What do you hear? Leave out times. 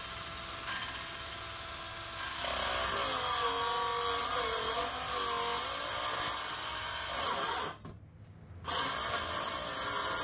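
Bauer cordless circular saw cutting through rotted boat-deck wood, the motor's pitch dipping and rising as it loads in the cut.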